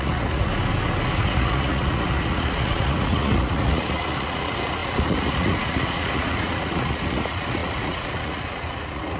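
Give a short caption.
A 4WD driving along a sandy track, heard from close beside the front wheel: a steady rush of tyre and engine noise with a heavy low rumble and a few brief thumps over bumps, the all-terrain tyres aired down to 18 psi for the sand.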